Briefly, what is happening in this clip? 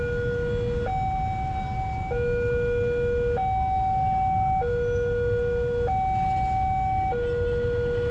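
Level-crossing warning alarm sounding its two-tone signal.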